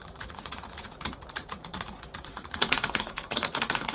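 Fast typing on laptop keyboards, a rapid stream of key clicks. The first, fainter run is on the XMG Neo 15. About three-quarters of the way in, a way louder, sharper clatter follows from the XMG Neo 16's mechanical keyboard with Cherry MX ultra low profile switches.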